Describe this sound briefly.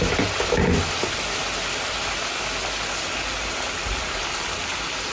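Curry sauce bubbling and sizzling steadily in a wok on a turned-down gas flame, just come up to the boil after hot water was added.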